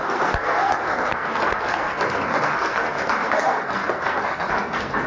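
Audience applauding, a steady patter of many hands clapping that eases off near the end.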